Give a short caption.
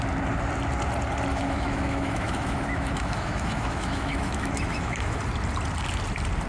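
Mute swans and grey cygnets feeding on floating dandelion leaves, their bills dabbling at the water with small splashes, over a steady low rumble.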